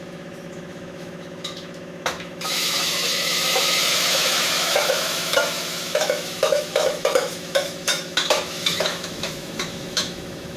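Food tipped into hot mustard oil in a pressure cooker, sizzling loudly from about two and a half seconds in and slowly dying down. A metal spoon then stirs it, clinking and scraping against the pot over and over.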